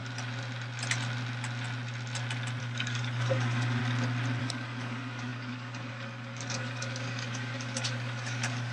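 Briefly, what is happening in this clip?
Small electric motor and linkage of a mechanical diorama running, a steady hum with irregular clicks and rattles from the moving parts.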